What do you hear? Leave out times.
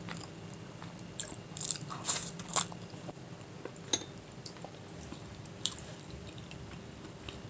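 Close-miked chewing of a chicken momo.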